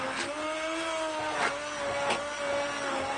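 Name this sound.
immersion blender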